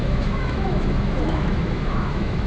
At the station platform, Train arrived
Taichung City, Taiwan, 24 March 2017, 16:43